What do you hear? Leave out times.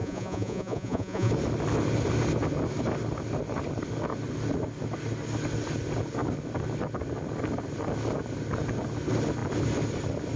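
Speedboat under way at speed: a steady engine drone with water rushing along the hull and wind buffeting the microphone.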